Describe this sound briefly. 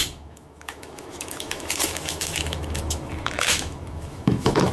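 A roll of washi tape being worked open by hand.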